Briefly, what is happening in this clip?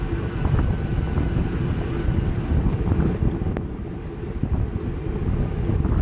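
Wind buffeting the microphone of a handlebar-mounted camera on a road bike moving at racing speed in a pack of cyclists, a steady heavy rumble mixed with road noise from the tyres on asphalt.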